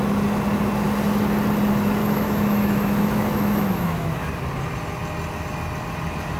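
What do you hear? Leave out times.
Utility bucket truck's diesel engine running steadily.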